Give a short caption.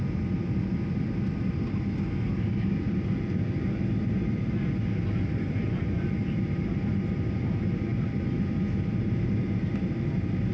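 Steady cabin noise inside a jet airliner descending to land: a low, even roar of the engines and airflow, with faint steady whining tones above it.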